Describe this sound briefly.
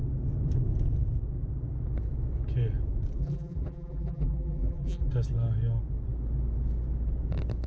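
Steady low engine and road rumble inside a car's cabin while driving at around 40–50 km/h, with scattered brief clicks over it.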